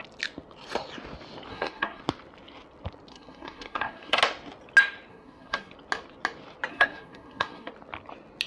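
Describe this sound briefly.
Close-miked eating sounds of a person chewing and biting braised basa fish and rice, with many short, sharp mouth clicks.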